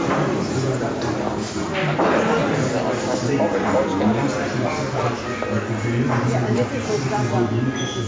holiday Inn hotel: wlking around: hall, bar, snooker pool and exit. multlingual environment
Machelen, Belgium